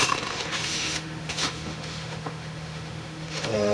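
Paper envelope being handled and opened by hand: a few light clicks and crinkling scrapes in the first second and a half, then faint rustling.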